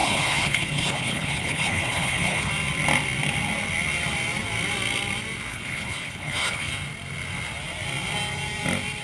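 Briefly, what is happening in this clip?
Motocross motorcycle engines revving up and down as bikes ride past on a dirt track.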